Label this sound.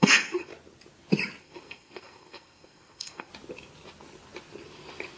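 cough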